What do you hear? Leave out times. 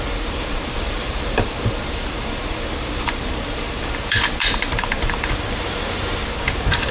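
Scattered light plastic clicks and taps from handling an air mattress pump's plastic housing and battery holder, a few at a time.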